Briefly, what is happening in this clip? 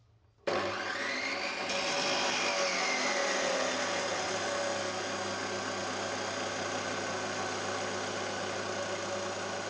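Electric abrasive cut-off saw (chop saw) grinding through steel rebar under a steady motor hum.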